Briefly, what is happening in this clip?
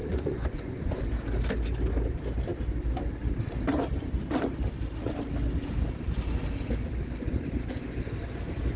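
A vehicle on the move: a steady low rumble.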